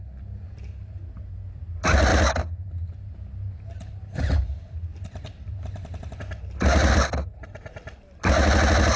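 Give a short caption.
Airsoft electric rifle, the ICS L85A2, firing short full-auto bursts of rapid ticks, about five in all.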